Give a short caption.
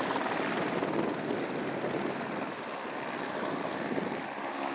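Airbus AS350 Ecureuil helicopter flying low, its turbine engine and main rotor running steadily.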